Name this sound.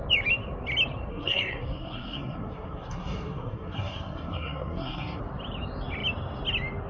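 veery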